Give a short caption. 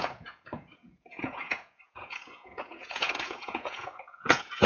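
A cardboard trading-card box being torn open and its wrapped card packs rustling and crinkling in the hands, in irregular scrapes and crinkles.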